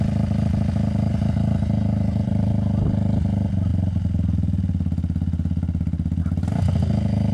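Yamaha WR426F's single-cylinder four-stroke engine idling steadily with an even thumping pulse, with a brief rise in pitch about six and a half seconds in.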